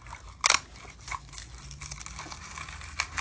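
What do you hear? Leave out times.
Handling noise from a zippered fabric shroud being wrapped and fastened around a 1/16 RC truck's chassis.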